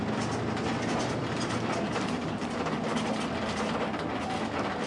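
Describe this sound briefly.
Bus interior while driving: steady engine and road noise inside the cabin.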